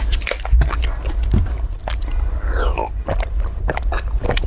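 Crackling and clicking as the plastic seal is peeled off a small plastic bottle of milk, then slurping and gulping as the milk is drunk, close to the microphone.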